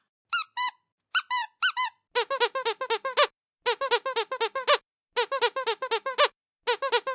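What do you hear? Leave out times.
Dog's squeaky toy being squeezed.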